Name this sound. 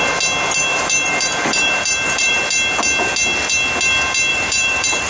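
freight train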